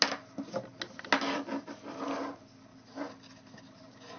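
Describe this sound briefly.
Clicks and short scrapes of USB-C cable plugs being pulled out of and pushed into the sockets of a small cable tester board, with handling of the board.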